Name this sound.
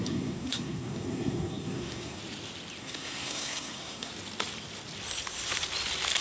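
insect and plants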